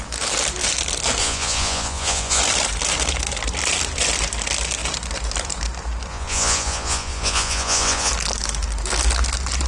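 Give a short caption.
Plastic packaging crinkling and crackling as it is handled close to the microphone, in irregular bursts of rustling.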